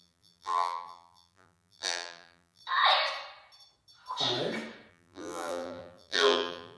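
Short, separate bursts of voice-like sound, about seven of them, each under a second. Between the bursts are silent gaps with faint, rapid high ticking.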